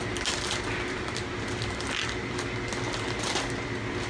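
Plastic poly mailer bag being torn open by hand and crinkled, with a sharp snap about half a second in and another crackle around two seconds in.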